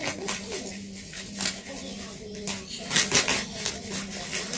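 Plastic bag rustling and crinkling in irregular bursts as a wig is pulled out of it and handled, loudest about three seconds in, over a faint steady hum.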